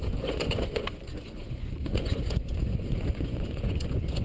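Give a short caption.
Wind rushing on the microphone and the rattle of a downhill mountain bike running fast over rough dirt, with many sharp knocks as it hits bumps.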